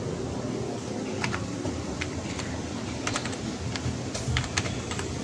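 Typing on a computer keyboard: irregular single keystroke clicks as a word is typed out, over a faint steady low hum.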